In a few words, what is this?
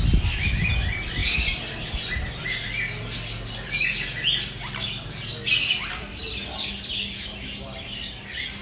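macaque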